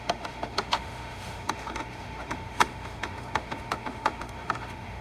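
Phillips screws being driven by hand with a screwdriver into plastic speaker-grill and lid parts: a run of small, irregular clicks and taps, a few a second.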